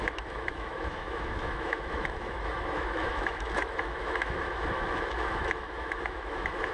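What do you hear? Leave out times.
Steady wind buffeting a handlebar-mounted camera microphone on a road bike riding at about 35 to 43 km/h, with deep rumble and tyre and road noise.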